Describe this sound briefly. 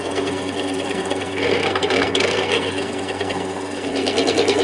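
Benchtop drill press running steadily while a brad point bit drills a hole through a wooden block; the cutting noise rises in several stretches as the bit is fed into the wood.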